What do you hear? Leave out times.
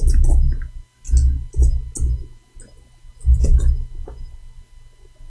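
Typing on a computer keyboard: three short bursts of key clicks with soft low thumps.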